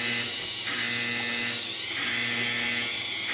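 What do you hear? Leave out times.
Small electric motor and plastic gears of a USB foam-missile launcher whirring.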